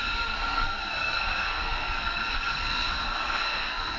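B-2 Spirit stealth bomber's turbofan engines running while it taxis: a steady jet whine, several high tones held over a rushing hiss.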